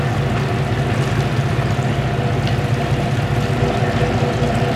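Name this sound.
boat engine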